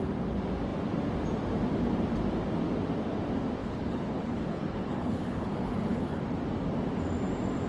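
Steady low background noise, even throughout, with faint high thin whistles in the middle.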